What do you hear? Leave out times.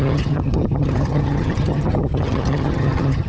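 Wind buffeting the action camera's microphone on a mountain bike ridden fast down a dirt trail, over the rumble of tyres on dirt, with frequent knocks and rattles from the bike jolting over bumps and jumps.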